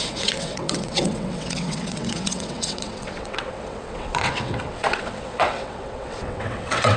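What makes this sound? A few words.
sanding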